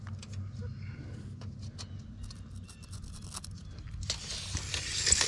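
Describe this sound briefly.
Rustling and light clicks of hands handling a tape measure and marking with a pen on roofing membrane.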